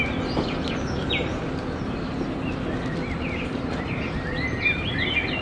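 Small birds chirping now and then, in short quick chirps that come more often near the end, over a steady faint outdoor background hiss.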